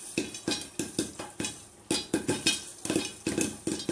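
Popcorn kernels popping inside a covered steel pot on the stove, knocking against the pot and its steel plate lid. The pops come irregularly, several a second.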